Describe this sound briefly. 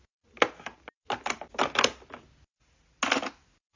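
Plastic cosmetics and hair clips being set into clear acrylic organizers: a run of irregular sharp clicks and taps, plastic on plastic, with brief pauses between handfuls.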